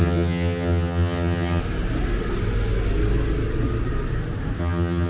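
Steady low rumble of city street traffic, with cars passing.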